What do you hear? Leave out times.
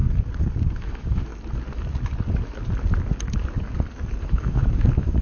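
Wind buffeting the camera microphone over the rumble of an Orbea Laufey hardtail mountain bike rolling fast over a rocky dirt trail, with a few sharp clicks and rattles from the bike and stones.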